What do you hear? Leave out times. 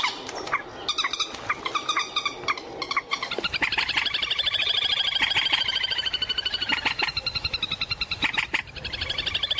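Recorded calls of rails, the swamphen and moorhen kind, played back as a lure for bird trapping.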